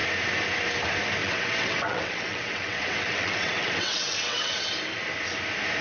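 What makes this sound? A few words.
power saw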